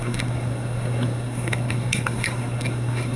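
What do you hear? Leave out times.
A few faint plastic clicks and taps as a small plastic wireless alarm sensor is handled and poked with a thin stick.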